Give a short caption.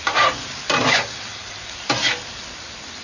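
Chicken sizzling in teriyaki sauce on a hot steel flat-top griddle, with a metal spatula scraping and clacking against the griddle surface over and over as the chicken is turned.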